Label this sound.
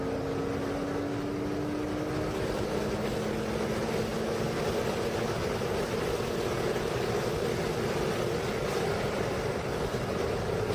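car engine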